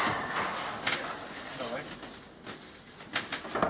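Rustling and a few sharp knocks as wrapped packages are handled inside a hidden compartment, with brief muffled voices.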